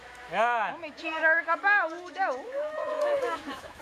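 Onlookers' drawn-out wordless cries of encouragement, several voices one after another, each rising and falling in pitch, with a longer held cry near the end.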